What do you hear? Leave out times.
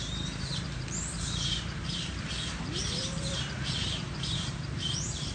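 Birds chirping in the trees.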